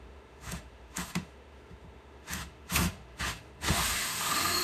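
Old Ryobi drill with a half-inch bit boring into 2-inch PVC pipe: several short jerky bursts as the bit bites and catches the plastic, then about four seconds in the drill runs steadily, cutting through.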